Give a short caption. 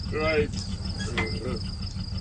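Insects chirping steadily, a fine high pulsing trill.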